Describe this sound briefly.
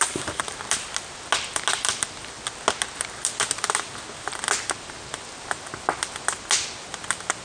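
Wood campfire crackling, with irregular sharp pops, a few of them louder than the rest.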